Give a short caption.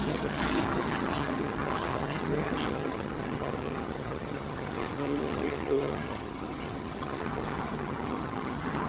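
Ocean surf and wind, a steady wash of breaking waves that rises and falls in slow surges, with a few faint clicks.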